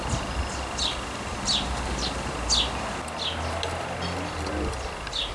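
Small garden songbird calling: short, high notes that each sweep downward, repeated about once or twice a second. Under them run a faint steady high whine and a low rumble of wind.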